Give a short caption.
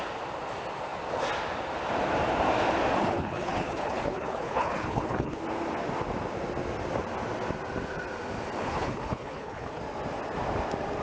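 Electric subway train pulling out of an underground station: its motor whine rises in pitch as it gathers speed and the wheels clatter over rail joints as the cars pass. Later another train runs in along the platform.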